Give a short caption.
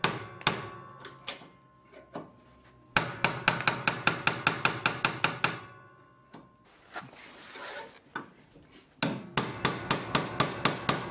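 Hammer rapidly tapping a steel drift punch to drive a worn ball bearing out of a lawn tractor's front steering joint.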